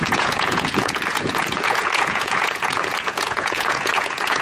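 An audience applauding: many hands clapping at once in a dense, uneven patter.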